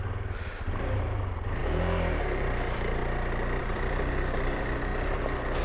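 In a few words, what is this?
motorcycle engine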